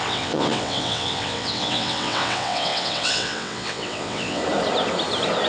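Birds chirping throughout, with one sharp loud thump about half a second in.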